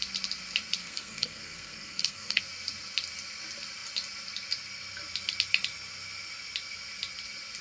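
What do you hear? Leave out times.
A thin stream of tap water running steadily into a sink, with irregular small splashes and ticks as a kitten laps at the stream with its tongue.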